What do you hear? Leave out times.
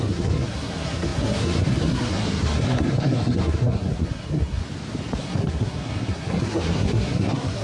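Wind buffeting the microphone in gusts over the steady wash of beach surf, with indistinct voices underneath.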